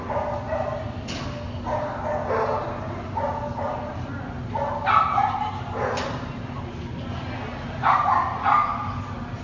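A dog barking and yipping over and over in short calls, loudest twice toward the end, over a steady low hum.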